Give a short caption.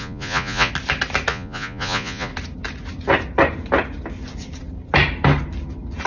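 A tarot deck being shuffled by hand: a fast, continuous patter of card clicks and flicks.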